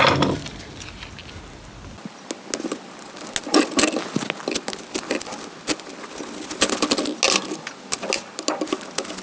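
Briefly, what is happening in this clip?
Handling noises from the soldering station base as it is taken apart: scattered clicks, taps and knocks of plastic case parts and the iron-cored mains transformer being handled by hand.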